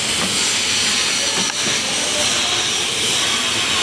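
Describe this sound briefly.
Glass-bottle beer rinsing and filling machinery running with a steady hiss.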